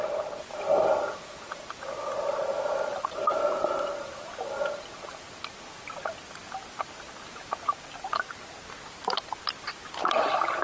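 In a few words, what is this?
water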